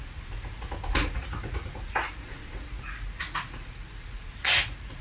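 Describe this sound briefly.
Plastic dough scraper scraping against a wooden worktop as it is pushed under the edge of a round of sourdough to shape it: a few isolated scrapes.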